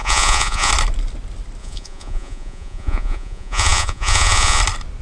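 Airsoft rifle firing on full auto in short bursts of rapid clicking shots. There are three quick bursts in the first second, then two more about four seconds in, the last the longest.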